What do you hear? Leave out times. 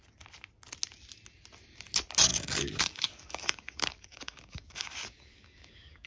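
Paper sticker-pack wrappers being torn open by hand, in a series of short rips and crinkles.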